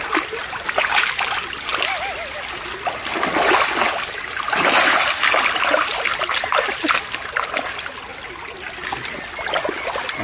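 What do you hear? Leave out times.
Hot oil sizzling and spitting in a wok over a wood fire, with shallow stream water trickling.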